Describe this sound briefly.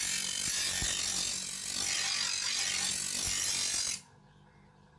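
Motor-driven grinding wheel grinding the steel edge of a hand-plough blade: a loud, steady grinding hiss over the motor's low hum.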